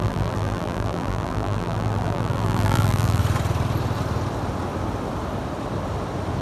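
Small motorbike engines running as motorbikes pass on a road, with general traffic noise; the loudest passes close by about three seconds in.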